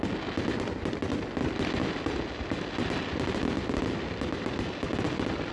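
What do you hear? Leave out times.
Fireworks display: aerial shells bursting in quick clusters of many sharp bangs and pops, with brief lulls between clusters.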